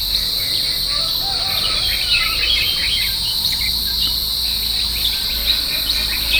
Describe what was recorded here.
Birdsong, Chicken sounds, Frogs chirping, Early morning